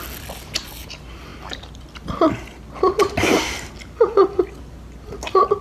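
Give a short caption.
Brief wordless vocal sounds and mouth noises, several short voiced sounds and breaths, from a person chewing a gummy candy with it on her tongue.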